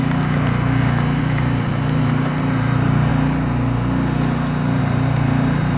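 Steady low hum of the SST 2200 vacuum furnace's two mechanical vacuum pumps running as they pump the chamber down.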